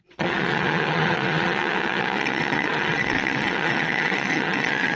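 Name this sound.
lathe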